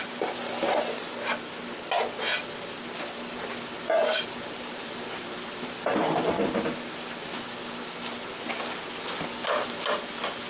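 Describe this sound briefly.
A metal spoon scraping and knocking in a nonstick rice cooker pot and a stainless steel frying pan as cooked rice is spooned into the pan, in irregular strokes. A low sizzle from the hot pan of vegetables runs underneath.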